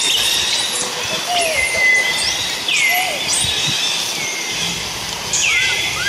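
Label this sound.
animal call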